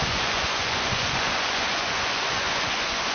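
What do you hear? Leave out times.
Heavy rainstorm: a dense, steady hiss of downpour falling on garden foliage and paving.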